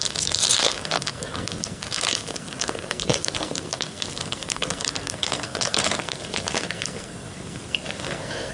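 A foil trading-card booster pack wrapper being crinkled and torn open, with irregular sharp crackles. The crinkling dies down over the last couple of seconds.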